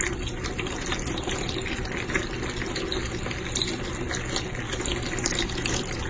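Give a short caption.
Thin streams of water pouring from a row of holes in a metal pipe onto leafy greens in a plastic tray: a steady trickling splash with many small irregular splashes as a budgie bathes under the streams.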